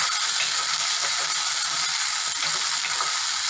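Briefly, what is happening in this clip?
Chopped green bell peppers sizzling steadily in hot oil in a kadhai. A wooden spatula stirring them scrapes and taps against the pan now and then.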